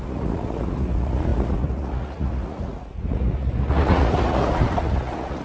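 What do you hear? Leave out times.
Skis sliding and scraping over soft, chopped-up snow during a descent, with wind noise on the microphone.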